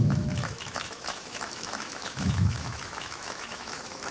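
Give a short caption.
Church congregation applauding.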